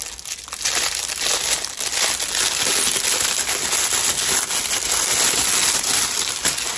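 Clear plastic bag crinkling and crackling as it is handled and pulled open, starting about a second in.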